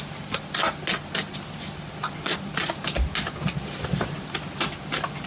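Tarot cards being shuffled by hand, a quick, irregular run of soft card snaps and slides, several a second.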